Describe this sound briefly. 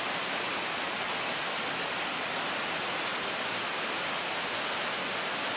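A mountain river in flood after heavy rain: muddy water pours over a weir and rushes through the rocky channel in a loud, steady, unbroken rush.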